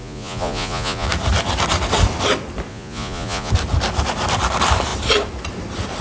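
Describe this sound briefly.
Kitchen knife cutting segments out of a peeled pink grapefruit on a wooden cutting board: faint, repeated slicing and scraping strokes of the blade through the fruit's membranes, in several bouts with short pauses.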